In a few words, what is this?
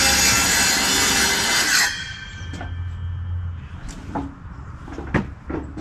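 power saw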